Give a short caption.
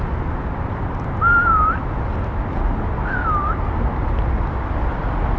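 Five clear whistled notes, each a single pure tone that bends a little in pitch.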